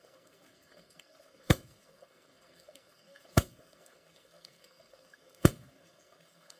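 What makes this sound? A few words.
clicks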